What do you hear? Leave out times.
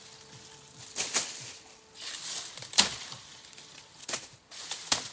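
Machete chopping through dry banagrass canes, with dry leaves being torn away and rustling, heard as irregular sharp cracks and snaps between stretches of rustling.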